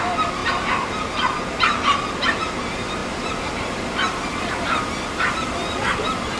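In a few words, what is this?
dog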